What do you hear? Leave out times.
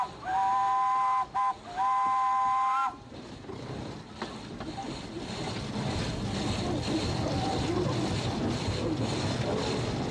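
Orenstein & Koppel 0-4-0 steam locomotive running, heard from the cab.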